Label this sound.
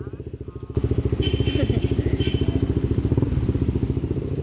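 motorcycle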